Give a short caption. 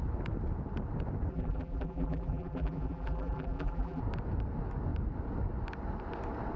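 Riding a bicycle on a wet road: wind buffets the camera microphone in a loud, steady rumble.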